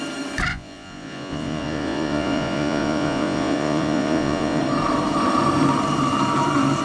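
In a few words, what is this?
metal lathe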